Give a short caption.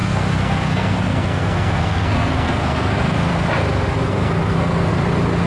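Steady low rumble of wind buffeting and road noise on a camera riding along on a road bicycle.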